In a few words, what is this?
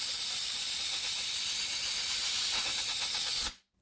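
lathe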